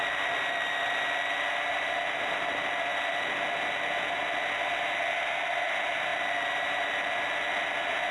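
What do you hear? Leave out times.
Hurricane 550 RC helicopter's motor and rotor whining steadily in flight, heard from a camera mounted on the helicopter itself.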